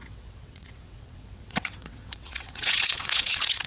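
Foil wrapper of a Magic: The Gathering booster pack being torn open and crinkled by hand, a dense crackling that starts about two and a half seconds in after a faint, near-quiet start.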